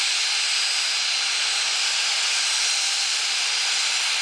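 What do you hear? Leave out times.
Boeing 737-800's CFM56 turbofan jet engines running as the airliner taxis past: a steady loud hiss with a high whine.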